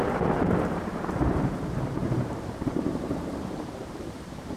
Rue de la Capitale, Marseille, France - Marseille - Quartier du Roucas Blanc - 1 heure d'orage en résumé en quelques minutes.
Marseille - Quartier du Roucas Blanc
Cette nuit, la Bonne Mère s'illumine au rythme des éclairs.
1 heure d'orage en résumé en quelques minutes.
Zoom F3 + Neuman KM184